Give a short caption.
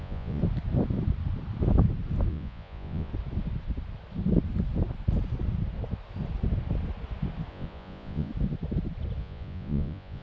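Wind buffeting the microphone in uneven low gusts.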